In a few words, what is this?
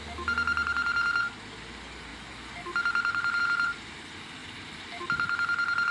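backup alarm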